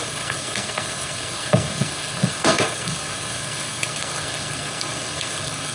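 Ground-beef patties frying in oil in a pan: a steady sizzling hiss with scattered small crackles, and two sharp, louder pops about two and a half seconds in.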